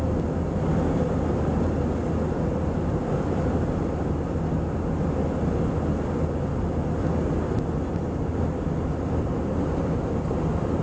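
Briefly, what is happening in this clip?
Steady cabin noise of an Airbus A320-232 in the climb: its IAE V2500 turbofan engines and the rush of air past the fuselage, heard from a window seat over the wing as an even roar with a low hum underneath.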